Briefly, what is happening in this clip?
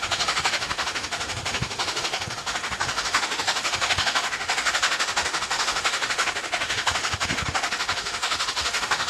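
Steam locomotive 3801, a NSW 38 class Pacific, exhausting in fast, continuous beats as it works the train unassisted, heard from an open carriage window. Wheels clattering over the rails run underneath.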